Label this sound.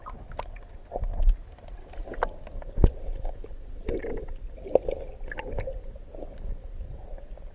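underwater sound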